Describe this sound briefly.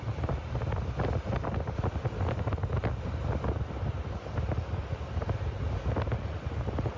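Loud wind buffeting on the microphone of a motor scooter moving at road speed.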